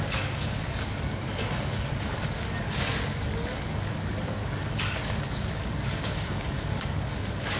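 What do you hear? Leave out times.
Steady low machine rumble, with scattered short crinkles and taps as round cookies are slid into a clear plastic bag.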